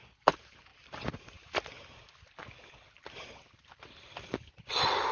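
Scattered footsteps, knocks and scuffs on rock, with a short, loud rush of noise near the end.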